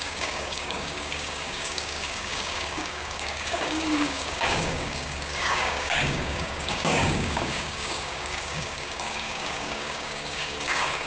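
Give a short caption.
Bananas deep-frying in hot oil with brown sugar in a metal wok: a steady sizzle while the sugar caramelizes into a latik coating. A metal spatula scrapes and knocks against the pan in short strokes now and then as the bananas are stirred and turned.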